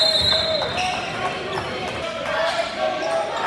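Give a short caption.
Crowd murmur and chatter in a gymnasium during a basketball game, with a basketball bouncing on the hardwood court.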